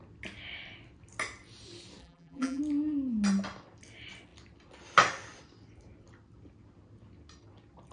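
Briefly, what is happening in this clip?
Eating at a table: cutlery clicking against dishes.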